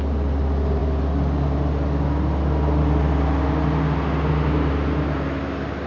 黃厝, Lieyu Township - Small village
Birds singing, Small village, Construction Sound
Zoom H2n MS +XY
福建省, Mainland - Taiwan Border